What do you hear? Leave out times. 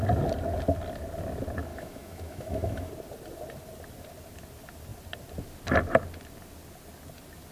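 Muffled underwater sound through a camera's waterproof housing during a dive.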